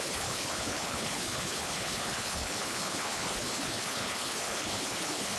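A tall waterfall, about 33 m high, pouring onto rock: a steady, even rushing hiss of falling water.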